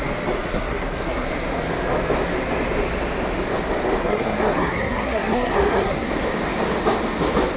Minquan West Road Station, Taipei City - in the MRT stations